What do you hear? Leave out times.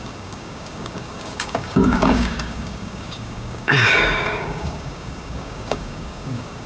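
Small clicks and taps of hand work with a wooden skewer and a small metal necklace clasp.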